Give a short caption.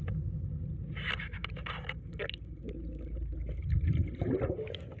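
Fishing boat's engine heard underwater as a steady low drone.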